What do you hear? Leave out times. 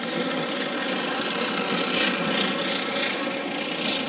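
Sapporo streetcar snow-plow tram running along the tracks, its rotating brooms sweeping and throwing snow, a dense mechanical rushing and rumbling.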